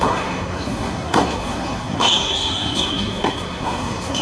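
Tennis ball being struck back and forth with rackets during a doubles rally on a hard court: four sharp pops about a second apart, with a couple of brief high squeaks between them.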